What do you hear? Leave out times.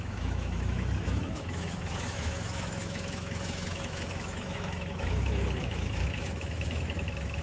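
Engine running steadily.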